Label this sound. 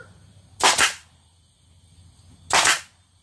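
nail gun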